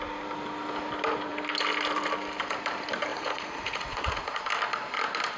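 Frozen berries clicking and crackling as they are spooned in and crushed by the slow-turning auger of a Sana EUJ-707 juicer making sorbet. The irregular clicks grow thicker in the second half, with a few dull thumps near the end.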